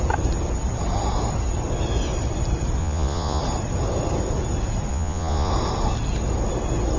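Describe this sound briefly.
Steady high-pitched insect chorus.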